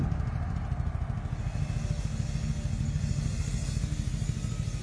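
Live rock band between sung lines, dominated by a loud, rapidly pulsing low rumble of drums and bass.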